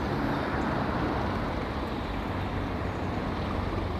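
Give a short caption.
English Electric Class 37 diesel locomotive with its V12 diesel engine running.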